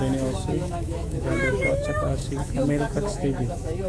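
Indistinct voices of people talking, without clear words.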